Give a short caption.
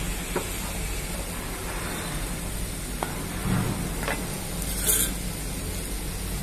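Soft scrapes and taps of a wooden spatula stirring and scooping rava sheera (semolina halwa) in a nonstick pan, over a faint steady sizzle of the ghee-rich mixture.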